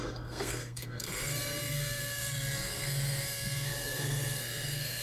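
Refurbished 1974 VW Beetle wiper motor running on the bench and driving the wiper linkage, a faint steady electric hum. A little over a second in, a higher whine joins and a low pulse starts, about two a second, as the mechanism cycles.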